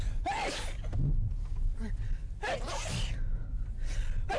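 Inside an SUV driving off-road over snow: a steady low rumble of engine and tyres, broken three times by loud rushing bursts with short yelps from the occupants.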